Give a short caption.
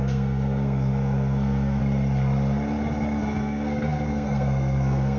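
Fire tender's engine running steadily as it drives the pump draining floodwater.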